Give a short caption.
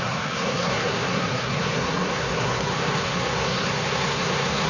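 An engine running steadily.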